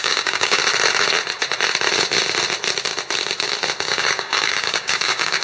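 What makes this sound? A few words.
firecrackers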